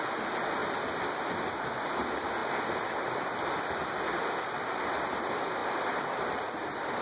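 Steady splashing and churning of water from several swimmers swimming front crawl in a pool.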